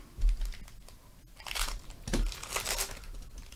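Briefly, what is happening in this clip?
Foil wrapper of a 2022 Panini Prizm baseball card pack being torn open and crinkled by gloved hands: a quiet, irregular run of rips and crackles.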